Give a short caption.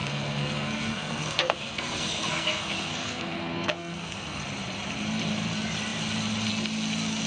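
Bread slice frying in butter in a nonstick pan, sizzling steadily, with a few sharp knocks of a wooden spatula as it presses and turns the slice.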